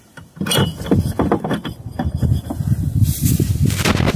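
Gloved hands handling an LED cube light, its steel mounting bracket and small nut-and-washer hardware: a run of small clicks and knocks, then rubbing and rustling about three seconds in that gets louder near the end.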